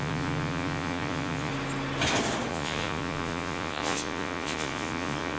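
Rear-loader garbage truck idling with a steady hum while trash is thrown into its hopper. A loud crash comes about two seconds in as a bulky item lands, followed by several lighter knocks and clatters.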